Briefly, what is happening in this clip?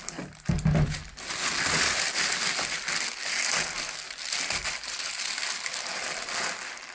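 Thin clear plastic bag crinkling as it is pulled and torn off a boxed 12 V lithium battery.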